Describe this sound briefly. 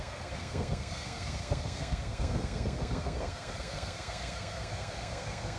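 British Airways Boeing 747-400's four Rolls-Royce RB211 turbofans running at low taxi thrust, a steady jet whine and rumble as the aircraft taxis and turns.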